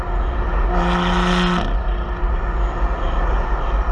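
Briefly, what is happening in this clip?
BMW M2's turbocharged straight-six heard through its M Performance exhaust at the tailpipes while driving, over a steady low rumble of road and wind.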